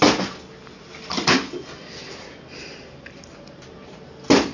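A partly water-filled plastic bottle is flipped and lands on a table. Four sharp knocks: one at the start, one about one and a half seconds in, and two in quick succession near the end.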